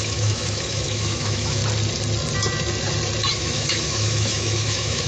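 Shallots and chopped onion sizzling as they fry in oil in a pressure cooker, stirred with a spatula. A few short clinks of the spatula against the pot come a little past the middle.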